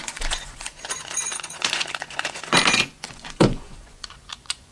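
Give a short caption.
Clear plastic packaging bag crinkling in irregular bursts as a small part is unwrapped, mixed with clicks and knocks from handling a cordless impact wrench and screwdriver on a bench mat.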